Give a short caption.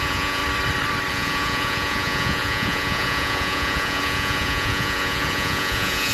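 Motorized bicycle's small engine running at a steady speed while riding, with wind rushing over the microphone.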